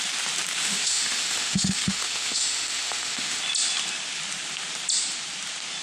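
Scattered light ticks and patters on leaves over a faint steady hiss, with a quick run of about four dull knocks about one and a half seconds in.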